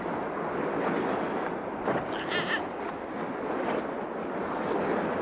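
Loud, steady rush of crashing sea water, the sea closing over the drowning Pharaoh. A brief high-pitched wavering sound cuts through about two seconds in.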